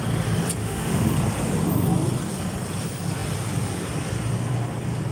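Street traffic passing close by: a small truck, motorcycles and cars running, heard as a steady low rumble.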